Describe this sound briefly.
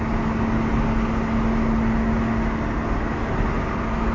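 The Aston Martin V12 Vantage S's naturally aspirated V12 running at part throttle on the move, with road and wind noise.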